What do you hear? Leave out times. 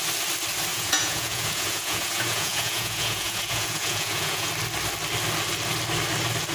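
Chopped onions with ginger, chilli and garlic paste sizzling steadily in hot oil in a kadhai, stirred with a spatula that scrapes the pan.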